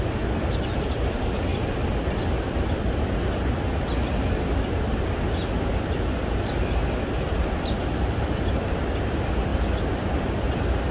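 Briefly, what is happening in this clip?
Small birds chirping in short, high notes scattered throughout, over a steady low outdoor rumble.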